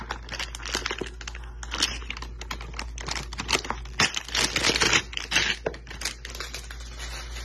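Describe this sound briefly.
A trading-card hanger box being opened: cardboard scraping and the plastic wrapping around the cards crinkling and tearing in irregular crackly bursts.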